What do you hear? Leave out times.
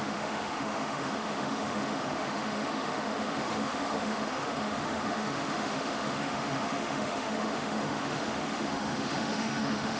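US Air Force C-17 Globemaster III's four turbofan engines running at taxi power: a steady jet roar with a high whine held throughout.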